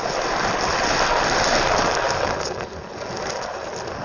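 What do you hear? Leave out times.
Shimano Stradic 5000 FK spinning reel cranked by hand with a clip-on microphone held against it.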